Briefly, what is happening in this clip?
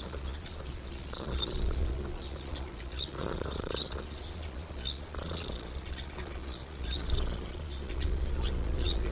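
Domestic cat purring steadily while its chin is scratched, the purr swelling and fading with each breath.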